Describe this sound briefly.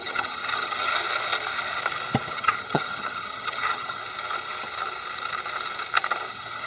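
Cassette deck transport running a head-cleaning and demagnetizing cassette with a spinning magnet on its reverse side.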